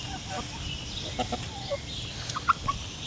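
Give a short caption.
Chickens clucking in short, quiet calls as they feed, with a few sharp ticks.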